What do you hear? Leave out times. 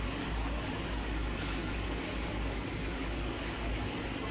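Steady background noise with a deep, wavering rumble and an even hiss, and no distinct events.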